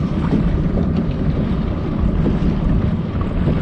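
Steady wind buffeting the microphone over choppy lake water lapping against a fishing boat's hull, with a few faint small ticks.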